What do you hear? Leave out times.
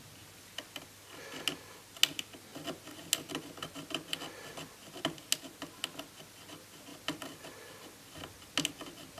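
Small metal hand tool clicking and scratching irregularly against the broken copper traces of a TV panel's COF flex cable, as the water-damaged traces are worked on for reconnection.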